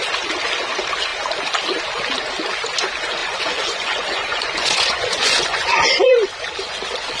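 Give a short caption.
Shallow stream trickling steadily over rocks.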